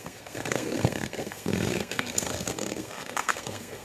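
Cardboard takeout box being handled and its scotch tape pulled at: irregular scraping and rustling with small clicks.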